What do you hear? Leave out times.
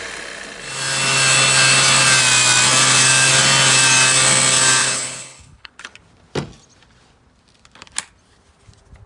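Electric belt grinder running and grinding a steel disc.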